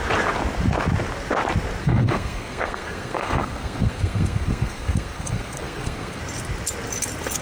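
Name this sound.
footsteps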